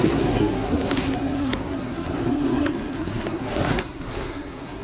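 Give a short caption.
Alexander Dennis Enviro200 MMC bus running along a road, heard from inside the cabin at the front.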